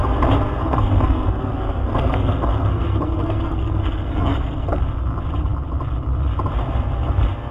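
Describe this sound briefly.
Opel Astra GSi rally car's engine heard from inside the cabin at stage pace, its note rising and falling as it revs up and shifts, with a few sharp knocks.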